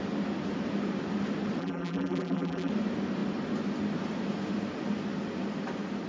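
Steady air-conditioning hum inside the stopped Toronto Pearson LINK people-mover car, growing quieter over the last couple of seconds.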